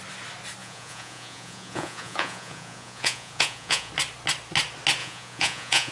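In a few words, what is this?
knife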